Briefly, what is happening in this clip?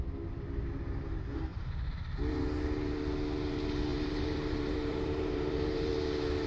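Union Pacific No. 844's steam whistle sounding three long blasts of a chord of several notes, each sagging slightly in pitch as it closes, over the rumble of the 4-8-4 steam locomotive and its train approaching and growing louder.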